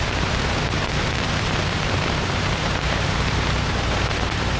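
Steady hiss and low hum of an old film soundtrack, with a few faint clicks of crackle, two about a second in and two near the end.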